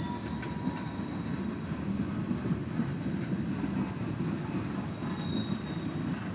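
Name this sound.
freight train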